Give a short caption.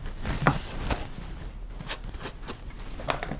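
Grooming scissors snipping the hair on a held-up dog's foot: irregular sharp snips, some in quick runs of two or three.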